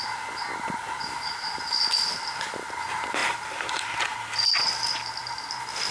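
An orange tabby cat and a Miniature Australian Shepherd play-wrestling: soft scuffling with scattered sharp clicks and knocks, the loudest a sudden one about four and a half seconds in, over a steady high-pitched background tone.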